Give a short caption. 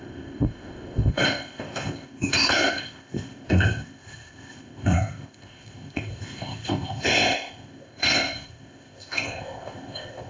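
Metal fork clinking and scraping against ceramic bowls during a meal: a scattered series of sharp clinks and knocks.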